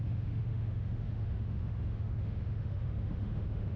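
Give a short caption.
Motorcycle engine running at a steady cruising speed, a constant low drone, with wind rushing over the microphone.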